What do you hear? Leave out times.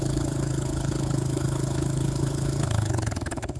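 ATV engine idling steadily.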